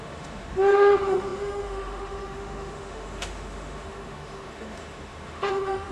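Steam whistle of HSB narrow-gauge locomotive 99 7232, a class 99.23–24 Neubau 2-10-2 tank engine, sounding one long blast of about four seconds that is loudest at its start. A second blast begins just before the end.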